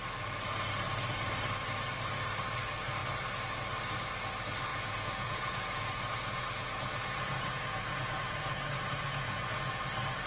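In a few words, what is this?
milling machine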